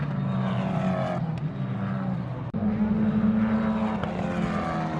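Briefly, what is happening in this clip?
Single-seater formula race car engines running at high revs as the cars pass on the track, the pitch stepping up and down with gear changes.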